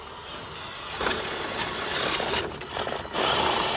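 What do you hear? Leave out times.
HPI Venture RC rock crawler's electric drivetrain whirring in uneven spurts as it climbs a rock slab, with its tyres scraping and clicking on the rock.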